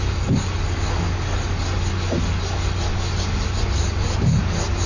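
Cotton swab rubbing over the surface of an oil painting, lifting surface dirt and smoke, with a few soft knocks over a steady low hum.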